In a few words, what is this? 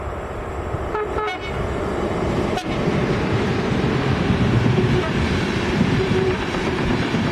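passenger train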